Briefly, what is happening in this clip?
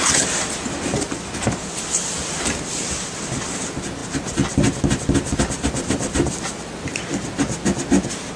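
Pink rubber eraser scrubbed back and forth over cardstock to rub off dried glue residue and its shine.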